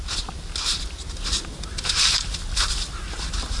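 Footsteps crunching in snow, about two steps a second, the loudest about two seconds in.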